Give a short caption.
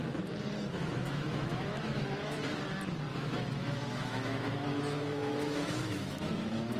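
A pack of banger racing cars racing together, several engines revving up and down at once with their pitches overlapping and gliding as they accelerate and lift through the bends.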